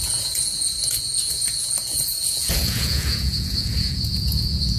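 Steady high-pitched drone of insects, with a few faint clicks in the first half. A low rumble sets in about halfway through.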